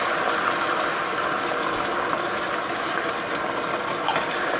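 Shrimp scampi sauce simmering in a frying pan, a steady bubbling hiss, as diced tomatoes are tipped in from a can. A faint knock comes about four seconds in.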